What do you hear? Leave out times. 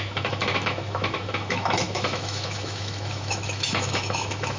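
Glass jars and metal tongs clinking and knocking against a stainless steel pot of boiling water: a few separate sharp clicks over a steady bubbling hiss.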